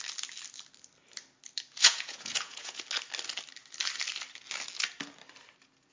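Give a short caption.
Foil trading-card booster pack wrapper crinkling and tearing as it is ripped open by hand.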